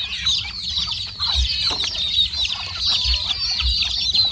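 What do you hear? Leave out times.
A mixed farmyard flock of chickens, chicks and Muscovy ducklings calling: a dense, unbroken chorus of high peeping with hens clucking among it. Scattered low thumps come through now and then.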